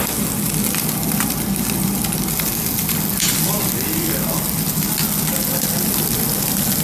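Thick slabs of pork belly sizzling on a grate over live charcoal, a steady frying hiss scattered with sharp pops and crackles of spitting fat. It cuts off suddenly near the end.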